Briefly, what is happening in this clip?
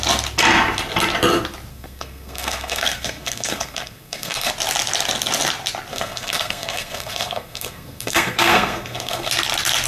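Clear plastic bag crinkling irregularly as it is handled and a small toy figure is worked out of it.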